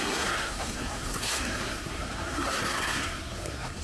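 Small waves washing onto the beach, swelling every couple of seconds, with a short sharp splash about one and a half seconds in, over a low rumble of wind on the microphone.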